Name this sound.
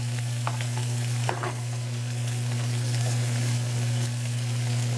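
frying meat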